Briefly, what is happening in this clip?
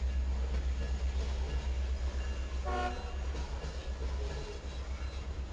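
Diesel locomotives rumbling steadily.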